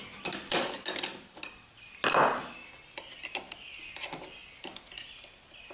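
Small steel drum-brake parts (shoe, clips, springs and self-adjuster) clicking and clinking against each other as they are handled, with a couple of louder metallic knocks about one second and two seconds in that ring briefly.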